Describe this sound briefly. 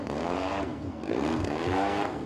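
Propeller engine of a giant-scale radio-control aerobatic airplane running in flight, its pitch and tone rising and falling through the manoeuvres.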